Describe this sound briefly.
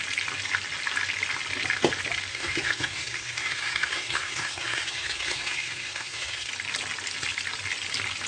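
Turkey pieces frying in hot oil in a stainless steel pan: a steady sizzle with constant fine crackling of the spattering oil.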